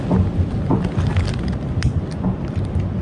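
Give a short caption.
Dry dead branches and twigs being snapped, thrown onto a pile and handled, giving sharp irregular cracks and clatters over a steady low outdoor rumble.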